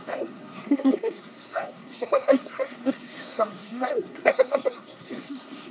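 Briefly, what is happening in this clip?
People laughing, in repeated runs of short giggling pulses.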